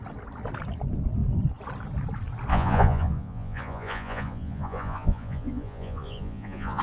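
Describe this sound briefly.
Shallow water in a flooded rice paddy sloshing and splashing in irregular bursts as someone wades through it among floating water plants.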